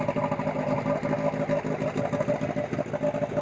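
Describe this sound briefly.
Johnson 8 hp two-stroke outboard motor running steadily, freshly started and running on a Seafoam treatment, with its lower unit in a bin of water.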